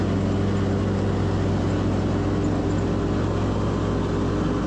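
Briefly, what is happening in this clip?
Stand-on zero-turn lawn mower's engine running steadily at working speed, with an even drone.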